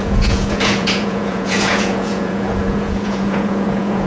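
A few short clicks and rustles of small parts being handled, bunched between about half a second and two seconds in, over a steady low electrical hum.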